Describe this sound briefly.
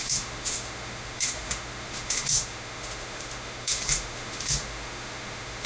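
9mm cartridges being loaded one by one into a Smith & Wesson SD9 VE pistol magazine with a Makershot speedloader: about a dozen sharp, irregular clicks as each round is pushed down and seats.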